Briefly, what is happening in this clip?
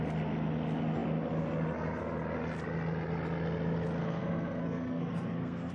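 An engine running steadily: an even drone with a constant-pitch hum that holds without revving through the whole stretch.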